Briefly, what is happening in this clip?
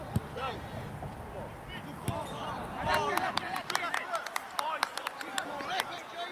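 Indistinct shouts and calls from footballers across an open grass pitch, in short scattered bursts.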